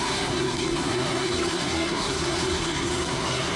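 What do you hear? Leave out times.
Trejon Optimal 2650HD tractor-mounted snow blower driven by a 160 hp Fendt Vario tractor, blowing heavy snow. It runs steadily, a constant whine over the noise of the engine and the thrown snow.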